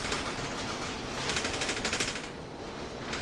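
Rattling inside a Gillig Phantom transit bus as it rides: a burst of rapid clattering about a second long at the start, another in the middle and a shorter one near the end, over the steady noise of the running bus and its HVAC fans.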